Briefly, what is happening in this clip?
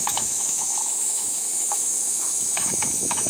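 Sliced onion and bacon sizzling in an aluminium Trangia mess tin over a gas stove, with sharp clicks as tongs knock against the tin while stirring.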